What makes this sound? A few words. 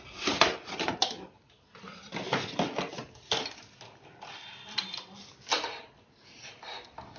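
cardboard box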